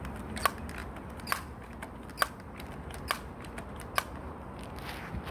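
Air rifle firing five sharp shots in quick succession, about a second apart, with a fainter click near the end.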